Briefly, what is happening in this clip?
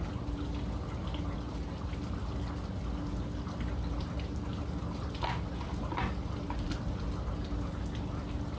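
Steady rain falling, a recording used as background sound, with a few faint clicks.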